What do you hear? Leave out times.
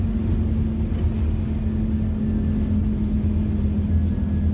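Scania DC9 diesel engine of a Scania N230UD OmniCity double-decker bus, heard from inside the passenger saloon as the bus drives along with its ZF Ecomat automatic gearbox.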